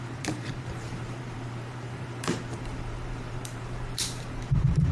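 Figure box and its packaging being handled and opened: a few sharp clicks and a brief rustle, then a cluster of low thumps near the end.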